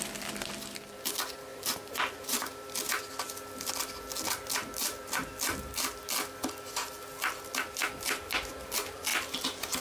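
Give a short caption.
Kitchen knife chopping a bunch of fresh herbs on a wooden cutting board.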